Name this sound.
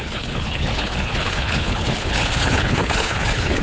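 wind noise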